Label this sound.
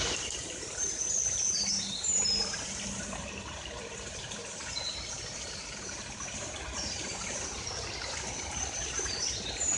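birds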